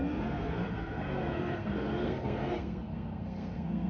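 Car engine accelerating hard, its revs climbing sharply at the start and then staying high.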